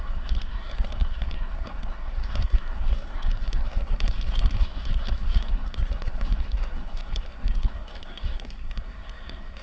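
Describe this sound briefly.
Mountain bike ridden fast over a gravel forest trail: wind buffeting the microphone in a surging low rumble, with tyre crunch and short rattles and clicks from the bike over bumps.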